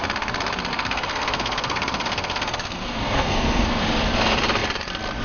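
Rapid mechanical hammering rattle of track-work power tools: a sleeper-screw driving machine on the rail fastenings, then from about three seconds in a louder hand-held ballast tamper working the ballast.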